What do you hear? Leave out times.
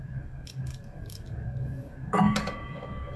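Clinks, rattles and clicks of a metal ratchet wrench and 13 mm socket being handled and fitted onto a bolt of a washing machine's motor and belt assembly.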